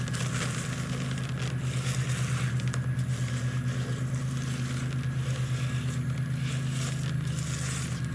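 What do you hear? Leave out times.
A hand rubbing seeds loose from a dried sunflower head: dry scratchy crackling and rustling of the seeds and florets. A steady low hum runs underneath.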